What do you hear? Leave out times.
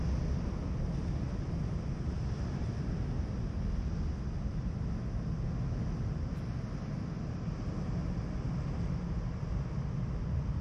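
Steady wind buffeting the microphone over the wash of ocean surf.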